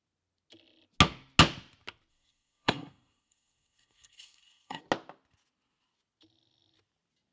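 Mallet striking a pricking iron to punch stitching holes through shell cordovan leather on a board over a granite slab: sharp knocks, a quick group of three or four about half a second in and a close pair about four and a half seconds in.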